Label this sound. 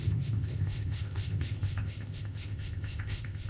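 spray bottle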